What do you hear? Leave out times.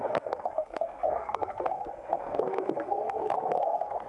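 Muffled underwater noise picked up by a submerged camera: a steady watery rush that dips briefly a few times.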